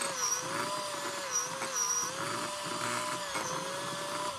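Electric hand mixer running with a steady motor whine that dips and recovers slightly as its beaters work through thick oat cookie dough in a glass bowl. The whine falls away as it is switched off near the end.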